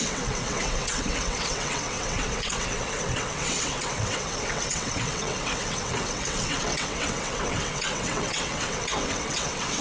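Fingers mixing rice on a steel plate: faint, irregular small clicks and scrapes, with a faint steady high whine behind them.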